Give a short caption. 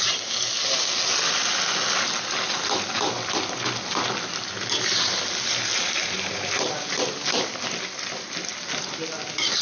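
A large batch of crumbled egg frying and sizzling in a pan while a metal spatula stirs and scrapes it. The spatula striking the pan gives sharp clacks in irregular clusters over a steady frying hiss.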